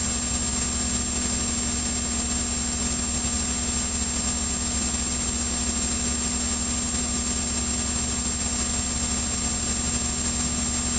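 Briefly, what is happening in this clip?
Steady electrical hum with even hiss and a faint high whine, with no other sound: the noise floor of a silent film's transfer to video.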